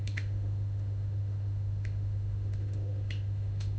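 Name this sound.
tape measure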